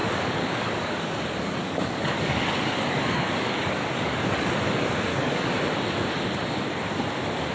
Storm. The howling wind.
Штормит, вой ветра.